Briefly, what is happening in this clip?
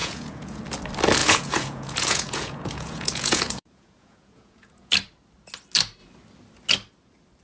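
Hands squeezing and pressing slime, with many sharp pops and crackles as trapped air bubbles burst.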